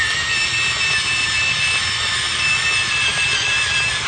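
Huina 580 RC excavator's electric motors whining steadily as the boom and bucket lift a log, with a faint broken higher tone above the whine. The whine cuts off suddenly near the end.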